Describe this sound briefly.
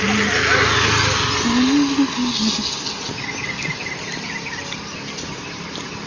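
A motorcycle passing close by and moving off down the road.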